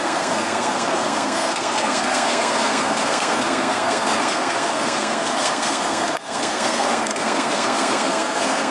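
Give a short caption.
Briquette ball press running, with a steady, dense clatter of pressed ball briquettes tumbling down its steel bar-screen discharge chute.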